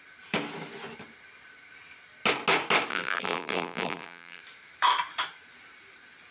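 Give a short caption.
A metal ladle stirring thick dal makhani in an aluminium pot, knocking and scraping against the pot's side in irregular clatters with a short ring after each.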